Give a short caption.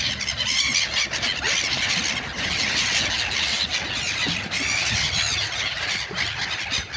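A large flock of black-headed gulls calling together, a dense, continuous chorus of overlapping high squealing cries as they crowd in to be fed.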